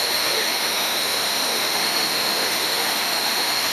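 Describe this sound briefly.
Billet continuous casting machine running: a steady loud hiss with a thin high whine over it, as the rolls draw out a glowing billet and cooling water turns to steam on the hot strand.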